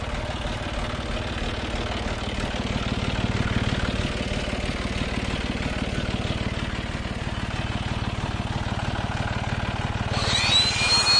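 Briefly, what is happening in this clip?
John Deere tractor's diesel engine running steadily.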